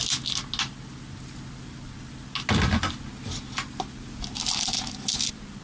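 Food containers being handled: several short bouts of crinkling and rustling, in clusters near the start, around three seconds in and around five seconds in.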